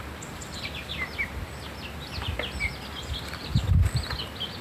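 Domestic chicks peeping: a busy run of short, high, downward-sliding peeps. A dull low thump comes about four seconds in.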